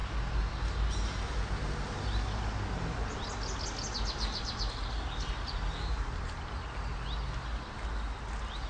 all the mornings of the ... - mar 6 2013 wed